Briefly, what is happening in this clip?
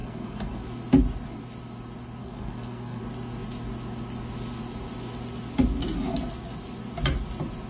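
Patties sizzling steadily in oil in a nonstick frying pan, with a faint low hum underneath. Several sharp knocks and scrapes of a metal spatula and fork against the pan come as the patties are turned.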